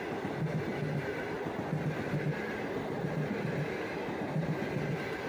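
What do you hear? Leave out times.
Passenger train of an EP1 electric locomotive rolling past close by.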